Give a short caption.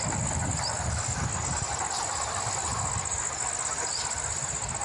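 Insects chirring steadily at a high pitch with a fast, even pulse.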